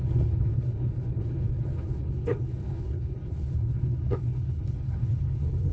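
Car driving on a rough, gravelly road: a steady low road and engine rumble, with two brief sharp taps about two seconds apart.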